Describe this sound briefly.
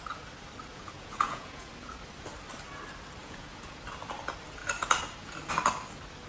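Hard ice being bitten and chewed: irregular sharp crunches and cracks.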